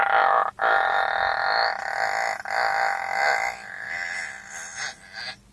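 A woman's wordless voice held in long drawn-out notes, broken by a short gap about half a second in, and growing fainter over the last two seconds.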